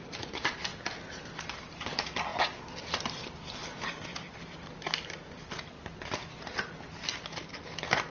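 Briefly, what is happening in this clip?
Cardstock being folded by hand along its perforated lines into a box lid: quiet, scattered crackles and small taps of the card as it is creased.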